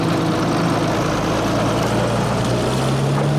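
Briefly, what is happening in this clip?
Fendt Favorit 612 LSA Turbomatik tractor's diesel engine running steadily while pulling a reversible plough through the soil.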